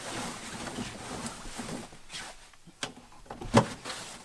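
Heavy fabric rustling as a black canvas bundle is handled, followed by a few knocks and bumps, the loudest a sharp thump near the end.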